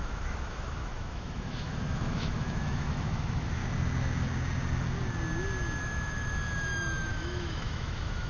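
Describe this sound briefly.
Steady low rumble of outdoor wind on the microphone, with the faint thin whine of a distant radio-controlled model plane's motor sliding slightly in pitch as it flies.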